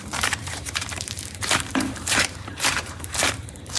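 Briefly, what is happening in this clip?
Hands pressing together, kneading and stretching a mass of soft clay slime. The slime gives irregular sticky crackles and tearing sounds as it is pulled apart and folded, in clusters of sharp clicks.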